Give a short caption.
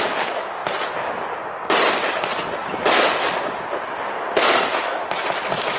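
A 20-shot XL aerial repeater cake, the Red Apple Fireworks Pagoda, firing in succession.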